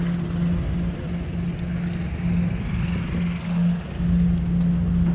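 Steady low drone of an engine, one constant hum over a low rumble.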